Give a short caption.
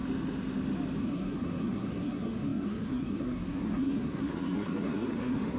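JCB backhoe loader's diesel engine running steadily under work, with small shifts in pitch as the throttle changes.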